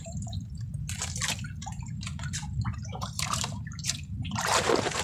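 Water dripping and sloshing in short, irregular splashes as a wet nylon handline is pulled in by hand with a fish on, a little louder near the end. A steady low rumble runs underneath.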